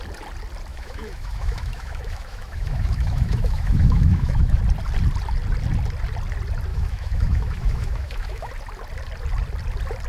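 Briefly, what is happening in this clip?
Muddy channel water flowing, under a low rumbling that comes and goes in gusts.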